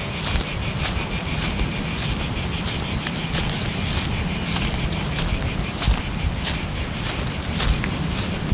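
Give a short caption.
Cicadas singing in the pine trees: a loud, high, rapidly pulsing buzz that runs on without a break.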